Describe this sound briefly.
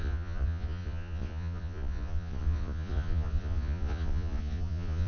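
Steady low rumble of outdoor background noise, with faint scattered ticks and taps over it.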